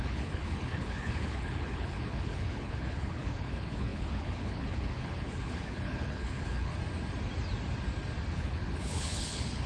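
City traffic on rain-wet streets, a steady low rumble with a faint hiss over it. A brief sharper hiss comes about eight and a half seconds in, followed by a slightly louder rumble.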